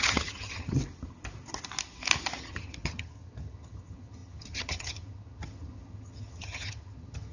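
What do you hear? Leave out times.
Pages of a printed IKEA catalogue being turned and handled.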